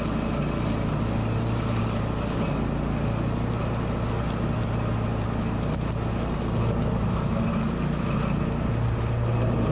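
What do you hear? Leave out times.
Riding lawn mower's engine and blades running steadily as it mows through beach weeds and young cottonwood saplings.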